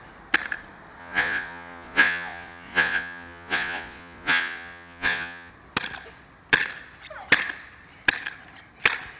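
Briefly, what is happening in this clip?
Skyrunner spring jumping stilts landing on asphalt bounce after bounce.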